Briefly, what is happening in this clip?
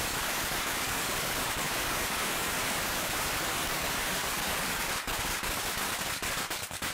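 Fountain firework (Lesli/Röder Drachenfeuer Gold, a large 200 g ground fountain) hissing softly as it throws its gold spray.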